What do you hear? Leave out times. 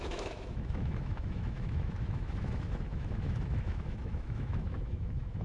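Gravel bike tyres rolling and crunching over a rough heath trail, with small clicks from the ground.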